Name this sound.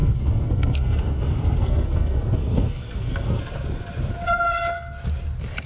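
wind and tyres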